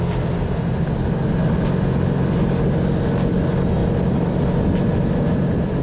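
Side-by-side UTV engine running at a steady speed while the machine is driven, with frequent small clicks and knocks from the ride.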